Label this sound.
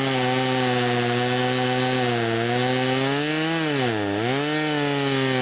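chainsaw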